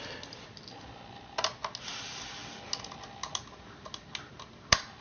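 Light, scattered clicks and taps of a small screwdriver and fingers on an HP Envy laptop's plastic underside as the memory-cover screw is driven back in. There is a brief hiss about two seconds in and a sharper click near five seconds.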